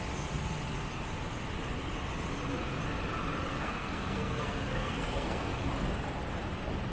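Street traffic noise: a steady low rumble of vehicles running by.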